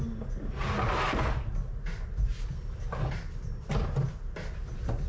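Kitchen cupboard door opening with one brief rushing scrape about half a second in, followed by a few light knocks and clicks as spice jars are rummaged for refills.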